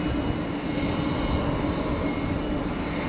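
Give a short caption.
Steady engine and machinery noise of aircraft and ground-handling equipment on an airport cargo apron.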